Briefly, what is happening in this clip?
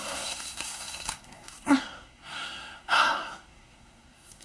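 A woman's pained sounds as a latex prosthetic is peeled off her jaw: a brief high whimper.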